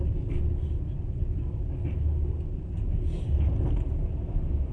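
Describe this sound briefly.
Passenger train running, a steady low rumble of wheels and carriage on the track, with a few short clicks here and there.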